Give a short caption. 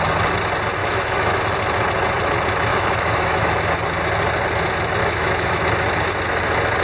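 Caterpillar 3306 10.5 L inline-six diesel engine of a Ford LT9000 dump truck running steadily and loudly.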